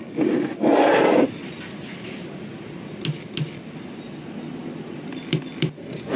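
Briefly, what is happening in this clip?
Small magnetic balls clicking as a bar of them is snapped onto a model.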